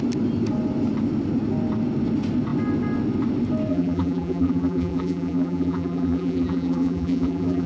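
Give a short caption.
Steady cabin noise inside an Airbus A380 during its descent: an even rumble of engines and rushing air.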